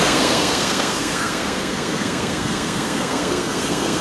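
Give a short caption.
Sea surf breaking and washing up a sandy beach.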